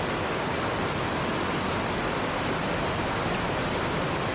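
Steady rush of river water running over a rocky riffle.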